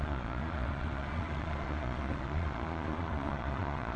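Steady low rumble of distant city and railway traffic, with no single train standing out.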